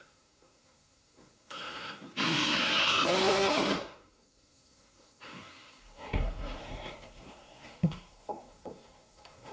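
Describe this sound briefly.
Cordless drill driving screws into wooden trim.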